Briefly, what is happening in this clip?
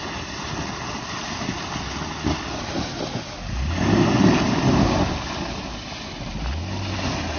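2014 Jeep Grand Cherokee WK2 driving through mud and standing water in its mud setting without four-wheel low, the engine revving up and down again and again as the tyres churn and splash.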